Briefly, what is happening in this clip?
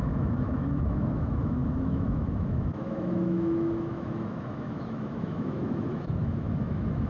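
Wind buffeting a phone microphone over a steady low rumbling drone.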